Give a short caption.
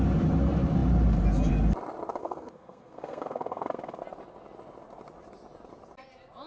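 Skateboard wheels rolling on skatepark concrete.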